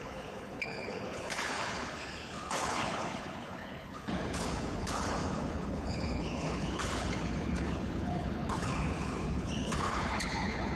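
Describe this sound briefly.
Badminton rally.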